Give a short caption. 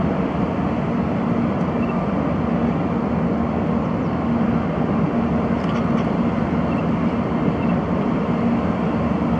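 500 Series Shinkansen train creeping slowly out of its depot shed.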